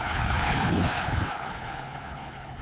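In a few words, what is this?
bicycles passing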